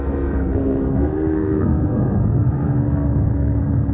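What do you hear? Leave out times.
Kawasaki Ninja 250R's parallel-twin engine, fitted with aftermarket headers and exhaust, running at fairly steady revs under way.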